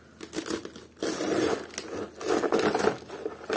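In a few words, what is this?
cabbage cutting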